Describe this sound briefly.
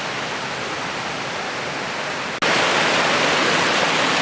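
Mountain stream rushing over moss-covered boulders in small cascades.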